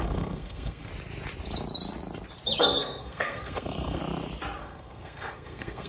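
Domestic cat purring close to the microphone as it sits on a person's shoulder: a low rumble that comes in slow pulses.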